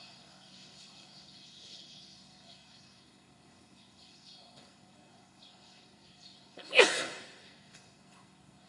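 A man sneezes once, loudly, about six and a half seconds in: a sharp onset that dies away within a second. Before it there are only faint small rustles over a steady low hum.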